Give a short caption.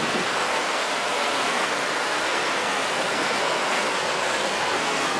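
Steady wash of ocean surf breaking on the beach.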